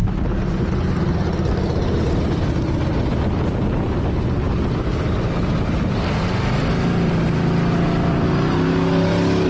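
V8 car engines and road and wind noise from cars on the move. About six seconds in, an engine note climbs in pitch as a car accelerates, then bends and falls near the end as it goes by.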